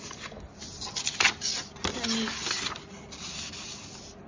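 Sheets of paper sliding and rustling against each other on a table, with a few light taps as the paper is moved.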